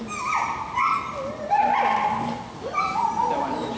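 A dog barking and yipping in high, short calls, about five times in quick succession, some sliding in pitch.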